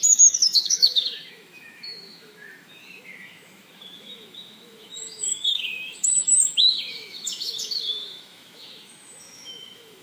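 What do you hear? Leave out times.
Songbirds singing: a string of short, high-pitched warbling and chirping phrases, one after another with brief gaps, over a faint outdoor hiss.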